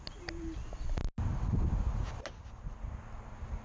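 Golf clubs striking balls at a driving range. One loud, sharp crack comes just over a second in, and a thinner click follows about a second later. A brief low hooting note sounds near the start.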